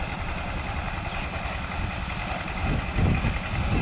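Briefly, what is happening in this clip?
Small diesel engine running steadily while belt-driving a tubewell water pump, over the gush of water pouring from the outlet pipe into a concrete tank.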